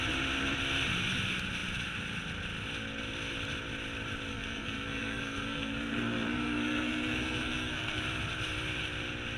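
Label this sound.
dirt bike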